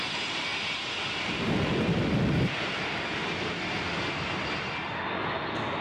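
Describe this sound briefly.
Shockwave jet truck's three jet engines running at high power with afterburner flames: a loud, steady jet rush.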